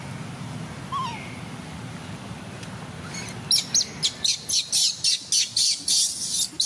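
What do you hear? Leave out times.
Baby macaque screaming and squealing in distress, as it is kept from nursing.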